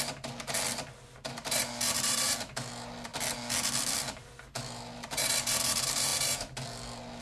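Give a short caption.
Arc welding.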